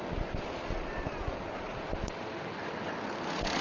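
Racing kart engines running faintly along the track, with a few sharp clicks, one louder just past the middle.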